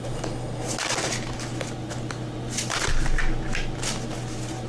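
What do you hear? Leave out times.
A small deck of affirmation cards being shuffled by hand.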